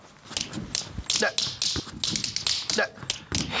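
Tap shoes' metal taps clicking against the floor in a quick tap-dance sequence: a fast, irregular run of sharp clicks that begins about half a second in.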